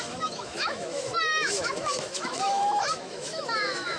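Players and spectators shouting and calling out during a kabaddi raid, with a few sharp high-pitched cries about one and a half seconds in.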